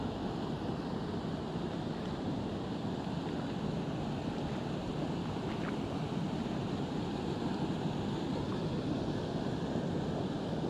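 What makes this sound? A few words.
waterfall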